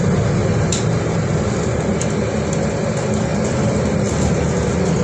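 Service bus in motion, heard from inside the passenger saloon: a steady low drone of engine and road noise. A single sharp click sounds about half a second in, and a few fainter ticks come near the end.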